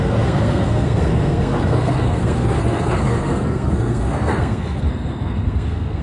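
R160B subway train with Siemens propulsion pulling out of an underground station. It makes a steady rumble of wheels and running gear on the rails as the cars pass, slowly fading as the last car heads into the tunnel.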